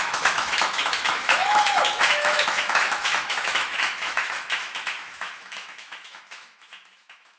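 Audience applauding, the clapping dense at first and then fading out over the last couple of seconds. A brief voice calls out about one and a half seconds in.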